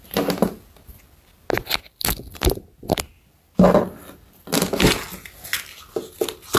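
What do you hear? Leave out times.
Handling noise close to the microphone: irregular rustling, crackling and knocks of cloth and hands brushing against it.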